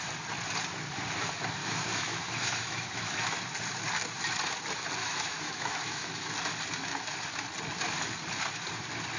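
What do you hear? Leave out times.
Engine of a portable concrete mixer running steadily, the drum turning and churning wet concrete and gravel.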